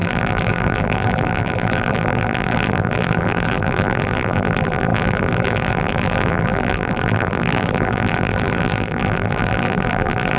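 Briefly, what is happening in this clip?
Class 750 'brejlovec' diesel-electric locomotive running steadily under load as heard in its cab, with a steady whine held on several pitches over the noise of the train rolling.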